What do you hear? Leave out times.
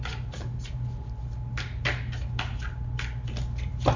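A tarot deck being shuffled by hand.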